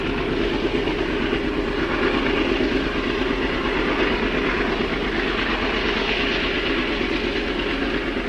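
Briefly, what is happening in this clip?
CP GE AC4400CW diesel-electric locomotive with its 16-cylinder engine working hard as the rear-end pusher of a loaded coal train, running steadily at high throttle and slowly fading as it moves away up the grade.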